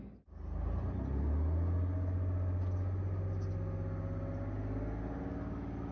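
Chieftain tank's Leyland L60 two-stroke opposed-piston multi-fuel engine running steadily. There is a brief drop in the sound under half a second in, after which the engine comes back louder.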